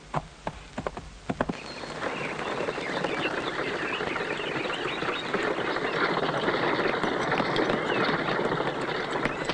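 Horse hooves clopping for the first couple of seconds. Then a steady, dense wash of outdoor sound full of small chirps, like a bird chorus, while a horse-drawn carriage approaches, with hoof clops again near the end.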